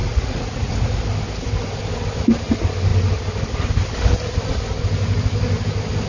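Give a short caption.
Honey bees humming around an open hive, with a few short, sharp wooden knocks and clicks as frames and the metal hive tool are handled.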